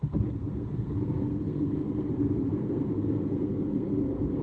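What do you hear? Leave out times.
A steady low mechanical roar, like a running motor or burner.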